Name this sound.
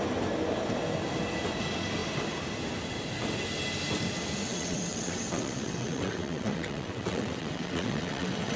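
locomotive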